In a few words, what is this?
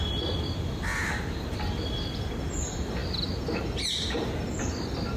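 crow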